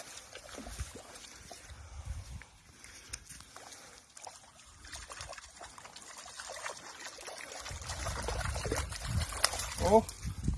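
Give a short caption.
Water sloshing and dripping as a landing net is lifted out of a loch, with wind rumbling on the phone microphone and scattered handling knocks.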